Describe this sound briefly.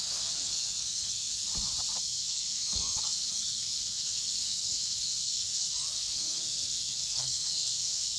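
Steady, high-pitched drone of a forest insect chorus, unbroken throughout.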